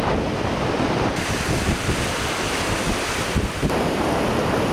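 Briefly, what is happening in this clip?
Strong wind buffeting the microphone over choppy lake water with waves breaking, a steady rushing noise that changes abruptly in character several times.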